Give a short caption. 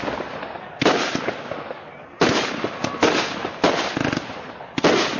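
Consumer fireworks launching and bursting overhead.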